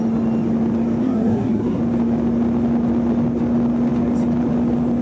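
Volvo FH 440 truck's six-cylinder diesel engine running steadily under load while plowing snow, heard from inside the cab: a loud, even drone with a steady hum of unchanging pitch over a low rumble.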